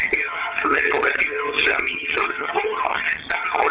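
Speech only: a man talking in Italian without a break, a stretch of interview answer.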